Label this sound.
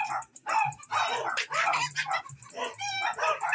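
dog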